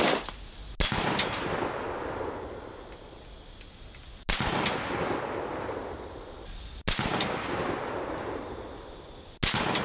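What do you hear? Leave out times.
PSA PA10 .308 AR-10 pistol firing.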